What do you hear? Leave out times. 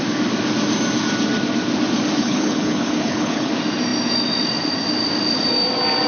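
Union Pacific intermodal freight train passing.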